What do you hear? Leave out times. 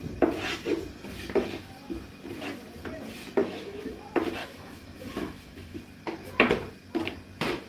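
Thin wooden rolling pin knocking and rolling on a round wooden board as flatbread dough is rolled out.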